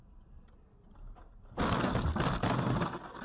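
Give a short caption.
Vehicle collision with a sliding semi-truck.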